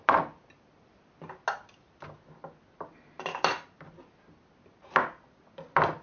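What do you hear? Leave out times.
Kitchen knife chopping a carrot on a plastic cutting board.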